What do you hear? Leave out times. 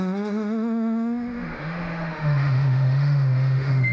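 Off-road rally car engines revving hard, the pitch climbing and dropping back over and over with throttle and gear changes, across several passes.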